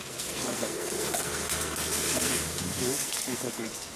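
Footsteps pushing through dense forest undergrowth: leaves rustling and several sharp cracks of twigs snapping underfoot.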